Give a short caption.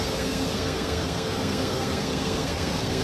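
Airbus A320-family airliner's turbofan engines running at idle on the taxiway: a steady jet hiss with a constant whine.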